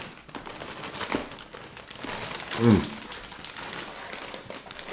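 Crinkling of a foil Doritos chip bag as a hand rummages in it. A short falling vocal sound comes about three seconds in.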